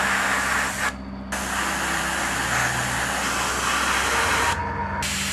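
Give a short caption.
Airbrush spraying paint: a steady air-and-paint hiss that stops and restarts abruptly many times, over a low steady hum.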